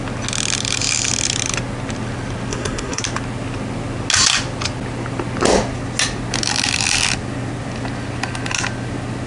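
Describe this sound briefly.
Nikon FM2 35 mm film SLR being worked by hand, over and over.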